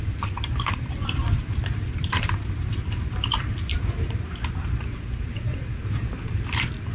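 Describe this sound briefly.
Close-up chewing and mouth sounds of a person eating by hand.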